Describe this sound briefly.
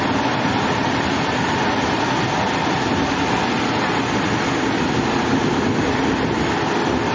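TLK passenger train in motion, heard from on board: a steady running noise of wheels on the track with no pauses and no clear rhythmic clatter.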